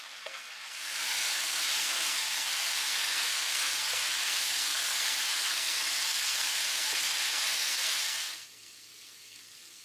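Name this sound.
frying food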